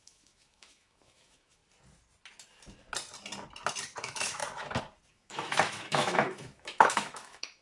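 Kitchen utensils clattering and knocking against plastic organizer trays in a drawer as they are handled and set in place, in irregular bursts starting about two seconds in and loudest near the end.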